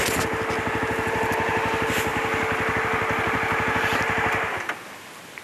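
Yezdi Roadster's single-cylinder engine idling with an even beat at a standstill, then switched off: it cuts out suddenly about four and a half seconds in.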